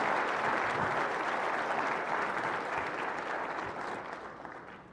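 Audience applauding, a steady dense clapping that fades away over the last second or so.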